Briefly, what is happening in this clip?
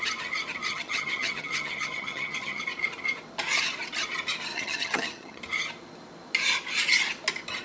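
A metal whisk stirring a thick cream of mushroom soup and milk sauce in a bowl, scraping against the sides in quick repeated strokes, with a few short pauses.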